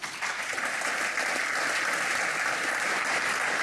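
Audience applauding, many hands clapping; it starts just after the talk ends, builds up within about half a second and then holds steady.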